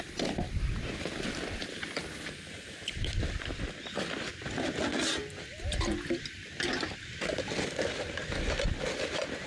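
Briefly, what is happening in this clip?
Camp gear handled by hand: a stainless steel canteen and metal cup clink and knock, while a canvas pouch and backpack straps rustle.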